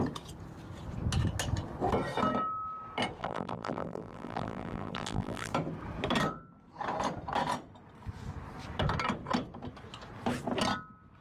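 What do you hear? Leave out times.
Steel winch bar working the strap winches on a flatbed trailer's side rail as the load straps are loosened: repeated metal clanks and clicks, with a few short metallic rings.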